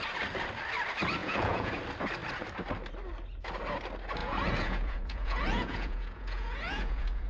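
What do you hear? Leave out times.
Brushless VXL motor and drivetrain of a Traxxas E-Maxx RC monster truck on 4S, whining up and down in pitch as the throttle is blipped over and over, with tyres scrubbing on asphalt.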